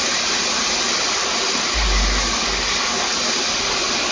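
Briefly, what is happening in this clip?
Hot-air rework station blowing a steady hiss while it heats a replacement chip onto the circuit board to melt its solder balls.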